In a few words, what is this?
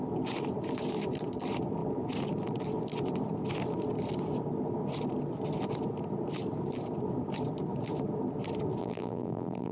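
paper pages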